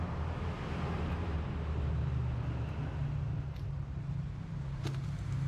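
Motor vehicle engines running steadily in road traffic, a loud low rumble, with one light click about four and a half seconds in.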